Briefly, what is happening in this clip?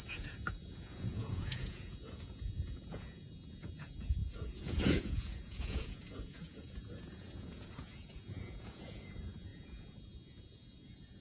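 Steady high-pitched drone of a chorus of insects, with low rumbling and a few soft knocks underneath.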